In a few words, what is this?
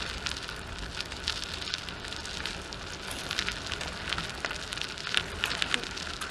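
crackling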